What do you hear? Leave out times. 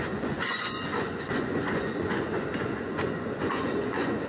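A GE P42DC diesel locomotive approaching and rolling past.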